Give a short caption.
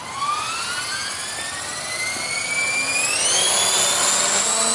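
Electric 450-size RC helicopter spooling up from a standstill.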